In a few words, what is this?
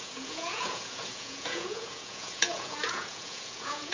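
frying food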